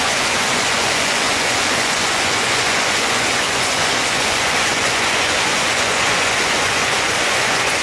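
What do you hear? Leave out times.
Heavy typhoon rain pouring steadily onto trees, plants and a waterlogged yard, an even, unbroken rush of water.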